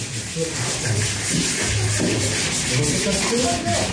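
Sandpaper rubbed by hand over a wooden cutting board: a steady, scratchy hiss of repeated back-and-forth strokes.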